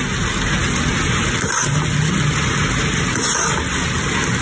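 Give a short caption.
Thick white sauce boiling in a pan on the stove, a steady bubbling hiss, while a metal spoon stirs it and clinks against the pan a few times.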